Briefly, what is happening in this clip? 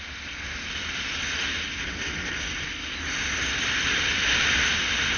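Motorcycle riding along a paved road: steady rushing wind and road noise.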